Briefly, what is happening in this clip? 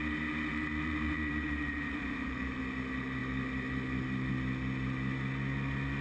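Paramotor engine and propeller running in flight, its pitch drifting slowly up and down.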